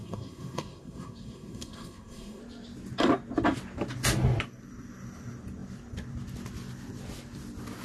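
A small pan being set down on a gas stove's burner grate: a few short clattering knocks between about two and a half and four and a half seconds in, with faint room tone otherwise.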